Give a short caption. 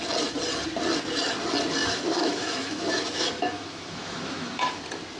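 A metal ladle stirring and scraping a tomato-and-onion masala frying in oil in a large aluminium pot, in repeated strokes.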